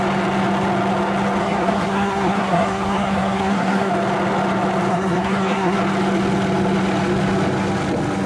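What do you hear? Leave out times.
Helicopter hovering overhead on a long line.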